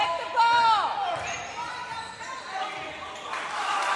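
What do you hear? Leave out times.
Live sound of a basketball game in a large gym.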